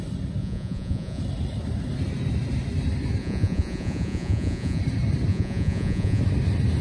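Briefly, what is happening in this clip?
Union Pacific manifest freight train passing close by.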